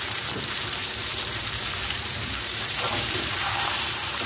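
Tofu and tempeh sizzling and bubbling in a wok as the sweet soy sauce glaze cooks down, a steady hiss. About three seconds in a spatula starts stirring them through the sauce and the sound gets louder.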